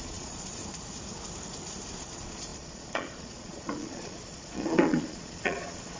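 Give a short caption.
Honey-mustard chicken pieces sizzling steadily in a ridged cast-iron grill pan over a gas burner.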